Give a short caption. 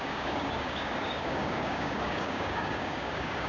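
Covered freight wagons rolling past on the rails: a steady rolling noise of wheels on track.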